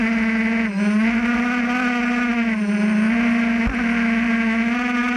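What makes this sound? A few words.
drone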